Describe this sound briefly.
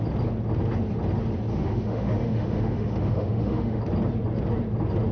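Volvo Olympian double-decker bus's six-cylinder diesel idling steadily, heard from inside the lower deck.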